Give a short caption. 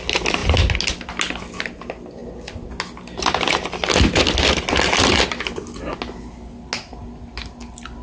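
Plastic bag crinkling and rustling as it is handled, in three bursts.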